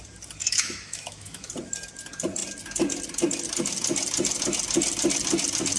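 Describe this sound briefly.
CowBoy CB4500 heavy-duty cylinder-arm leather sewing machine, driven by a servomotor, stitching thick leather. It starts with slow, separate stitch knocks.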